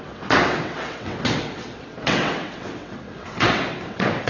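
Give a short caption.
Swinging punches met by outside forearm blocks, arm striking forearm guard, alternating left and right.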